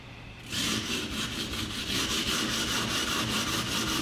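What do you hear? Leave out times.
Yu Kurosaki Shizuku R2-steel chef knife being ground on a wet coarse Naniwa Traditional #220 whetstone.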